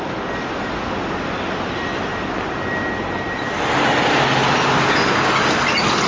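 Street traffic noise, with a car passing close by about three seconds in, its tyre noise swelling loudly and then fading.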